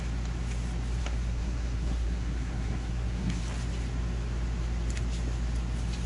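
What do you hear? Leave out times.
Paper rustling and crinkling in short, scattered bursts as the pages, flaps and paper tags of a handmade junk journal are handled, over a steady low hum.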